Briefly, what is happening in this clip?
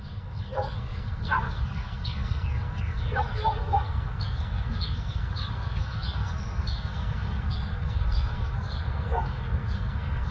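Outdoor morning ambience: many small birds chirping in quick high downward sweeps, with short lower animal calls now and then, over a steady low rumble.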